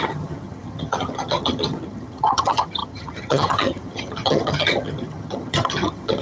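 Computer keyboard typing: short clusters of key clicks with brief pauses between.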